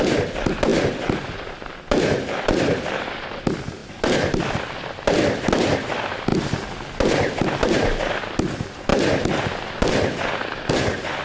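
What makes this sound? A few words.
firework cake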